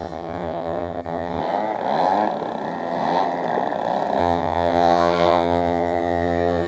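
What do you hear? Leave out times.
Radio-controlled model airplane engines buzzing as the planes fly demonstration passes.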